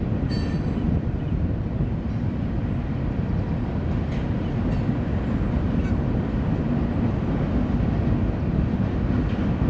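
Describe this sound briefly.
Freight train of covered hopper cars rolling across a steel railroad bridge: a loud, steady rumble of wheels on rail with faint clicks.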